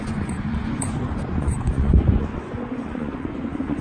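Low, steady wind rumble on a handheld phone microphone, with a single thump about two seconds in.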